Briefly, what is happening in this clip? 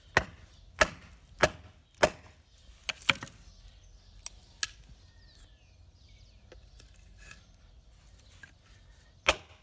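Knife blade chopping into a stick of very dry pine.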